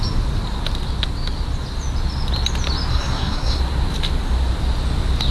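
Low, steady rumble of wind on a trail camera's microphone, with faint chirps of small birds in the distance around the middle and a few light taps.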